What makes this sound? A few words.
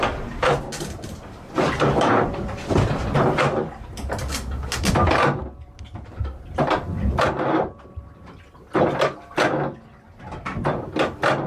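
knocking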